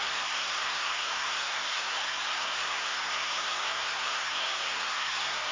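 Electric motor and propeller of an EFX Racer flying wing running steadily in flight, a faint steady tone that drifts slightly lower, buried under loud rushing wind noise picked up on board.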